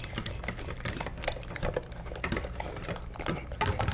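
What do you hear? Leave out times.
Bernese Mountain Dog eating steak, gravy and kibble from a stainless steel bowl: sloppy, wet chewing and lapping, with kibble clattering against the steel in quick, irregular clicks.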